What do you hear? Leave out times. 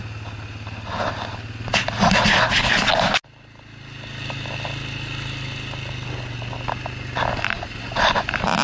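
ATV engine running steadily at low trail speed.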